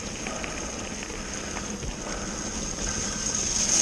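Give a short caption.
Mountain bike rolling fast along a leaf-strewn forest dirt trail.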